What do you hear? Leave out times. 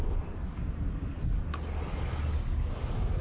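Wind buffeting the microphone as a steady low rumble.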